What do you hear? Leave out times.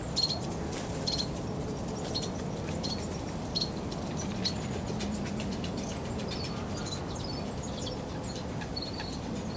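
Birds calling.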